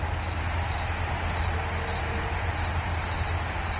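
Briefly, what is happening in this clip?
Steady low hum and background noise at a rail platform.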